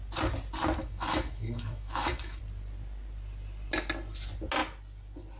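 Kitchen knife chopping red bell pepper on a cutting board: sharp taps about twice a second, a pause, then a few more taps later on.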